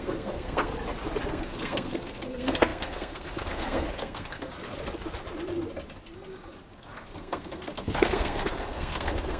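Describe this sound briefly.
Louis Cooremans-strain racing pigeons cooing over one another in a small loft, with a few sharp knocks.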